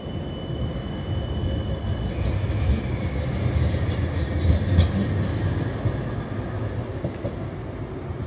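CAF Urbos 3 light-rail tram pulling away and running off along the track: a low rumble of wheels on rail with the electric drive's whine, and a few clicks over the rail. It is loudest about four and a half seconds in, then fades as it recedes.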